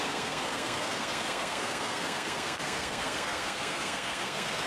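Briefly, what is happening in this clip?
Small mountain trout stream rushing over boulders and through riffles: a steady, even rush of water.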